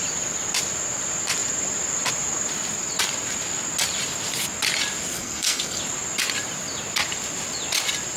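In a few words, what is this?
hoe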